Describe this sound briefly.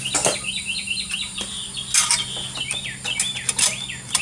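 Clicks and knocks of a metal electrical back box and cable being handled and fitted against house siding.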